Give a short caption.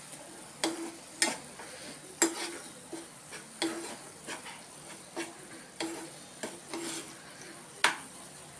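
A steel spoon stirring and scraping thick, simmering phool makhana keema curry in a nonstick frying pan: irregular sharp clicks of the spoon against the pan over a steady sizzle.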